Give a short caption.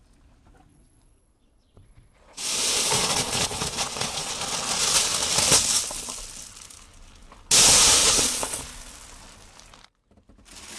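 A car tyre rolling over a plastic bag of glass marbles: the marbles clatter, clink and grind against each other and the pavement, with the bag crackling. This comes in three long noisy bouts.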